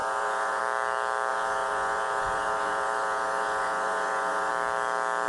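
Steady electrical mains buzz from the microphone and sound system, with a soft low thump about halfway through.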